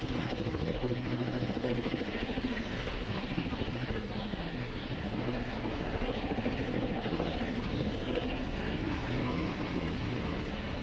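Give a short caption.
Kamov Ka-32 helicopter flying overhead: the steady, even sound of its coaxial contra-rotating rotors and twin turboshaft engines.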